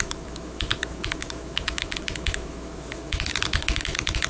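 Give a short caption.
Typing on an AKKO ACR Pro Alice Plus mechanical keyboard with lubed Akko Crystal switches, a PC plate, case foam and ASA keycaps. Lighter, sparser keystrokes with short pauses come first.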